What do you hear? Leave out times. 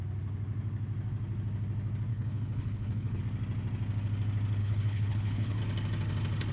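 Mercury flathead V8 in a Ford 8N tractor, running through straight dual exhaust pipes as the tractor drives around.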